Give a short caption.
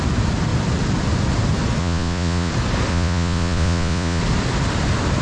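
Steady rush of ocean surf breaking on a beach, mixed with wind on the microphone.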